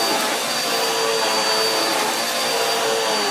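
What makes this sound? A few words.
vacuum cleaner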